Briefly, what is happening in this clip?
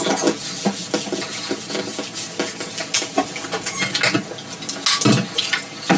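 Hands scrubbing a wet dog's fur in a utility sink, a busy rustling broken by scattered sharp knocks and clicks.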